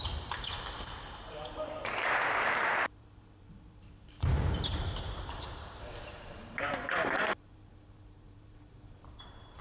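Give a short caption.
Table tennis rallies in a hall: the celluloid ball clicking off bats and table, in about six short stretches that each cut off suddenly into near silence. Loud shouting comes with some points, notably in the first two stretches.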